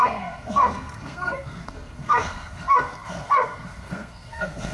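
Dog barking in short, sharp single barks, six of them about half a second to a second and a half apart, the last one softer.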